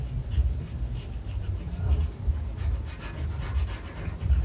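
Pastel pencil scratching faintly across PastelMat paper in short, irregular strokes, over a low uneven rumble.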